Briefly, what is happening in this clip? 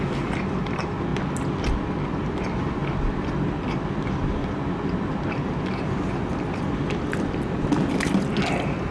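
Close-up chewing and biting of fried chicken.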